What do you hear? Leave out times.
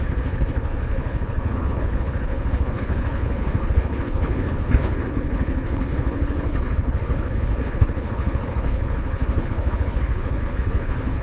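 Honda XRE 300's single-cylinder four-stroke engine idling steadily while the motorcycle stands at a traffic light.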